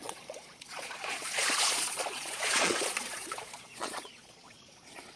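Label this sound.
water splashing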